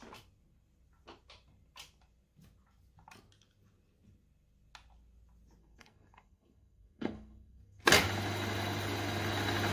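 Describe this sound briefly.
A few light clicks and taps.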